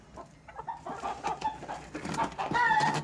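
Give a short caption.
Domestic chickens, a rooster and hens, clucking in short calls while they peck at rice, with many quick taps throughout.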